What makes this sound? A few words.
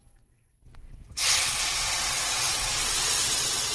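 sizzling milk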